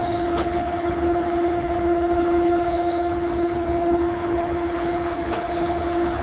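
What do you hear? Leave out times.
Cab of an electric freight locomotive under way: a steady hum with two clear constant tones over a low rumble, and a few faint light clicks.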